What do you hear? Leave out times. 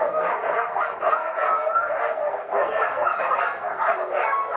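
Many sled dogs barking at once in a dense, unbroken din that never lets up: the eager noise of a harnessed team and kennel dogs waiting to run.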